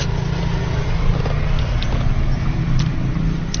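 Steady low rumble of outdoor noise, with a few short mouth clicks and smacks as a waffle-cone ice cream is eaten, the loudest just after the start.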